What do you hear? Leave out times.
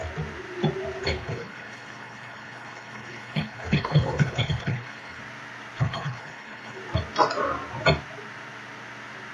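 Computer keyboard typing: irregular bursts of key clicks and thuds with short pauses between them, ending with a few lone keystrokes.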